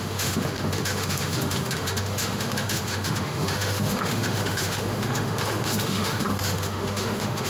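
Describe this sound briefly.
A vehicle engine running steadily at low speed, with frequent clicks, knocks and rattles from jolting along a rough dirt track.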